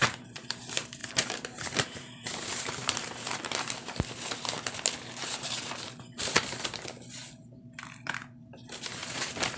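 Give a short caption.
Brown paper bag crinkling and rustling in irregular bursts as it is handled and opened, with a few sharp taps.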